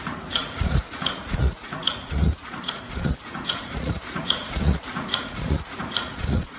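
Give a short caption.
Automatic high-speed mask-making machine running in steady cycles.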